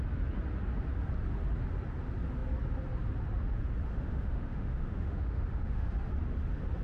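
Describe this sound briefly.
Steady city street noise, mostly a low, even rumble of road traffic.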